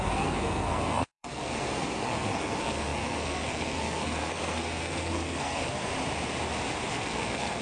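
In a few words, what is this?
rain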